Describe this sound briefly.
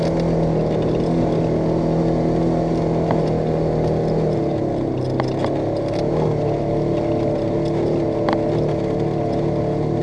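Vehicle engine running steadily while driving, heard on board; its pitch steps down a couple of times as speed changes. A few sharp clicks come through.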